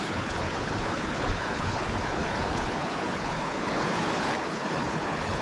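Mountain creek water running over rocks, a steady rushing.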